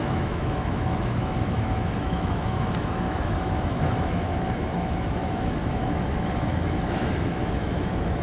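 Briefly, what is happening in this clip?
Jet aircraft engines running at taxi idle.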